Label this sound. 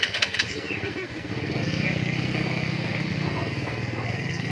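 motorcycle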